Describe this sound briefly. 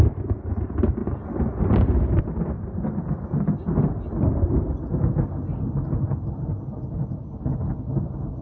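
Thunder.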